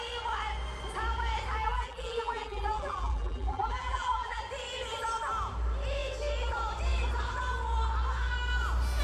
Taipei, Taiwan - Election party
Election party, The speech of the opposition, Rode NT4+Zoom H4n